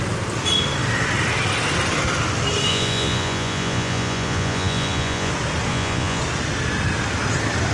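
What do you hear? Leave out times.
Street traffic heard from a moving vehicle: a steady rumble of road and engine noise, with brief high beeps of vehicle horns a few times.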